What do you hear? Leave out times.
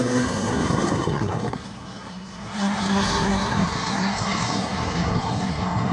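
The twin Moki 400cc five-cylinder radial engines of a giant-scale RC B-25 Mitchell running steadily in flight.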